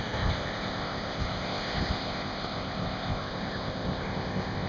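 Steady wash of ocean surf breaking and running up the beach, with low gusts of wind rumbling on the microphone.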